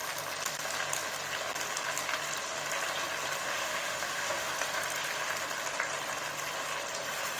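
Shallots, curry leaves and tomato frying in oil in a clay pot: a steady crackling sizzle, with a faint low hum beneath.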